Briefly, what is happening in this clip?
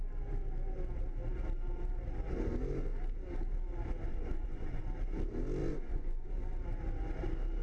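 Engine of a Yamaha off-road vehicle running under way on a dirt trail.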